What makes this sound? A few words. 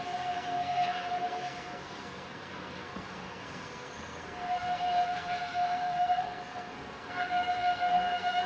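railway signal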